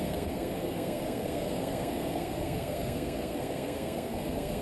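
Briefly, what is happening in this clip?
Steady low rumble of wind buffeting the GoPro Hero 2's microphone, with no distinct knocks or footsteps standing out.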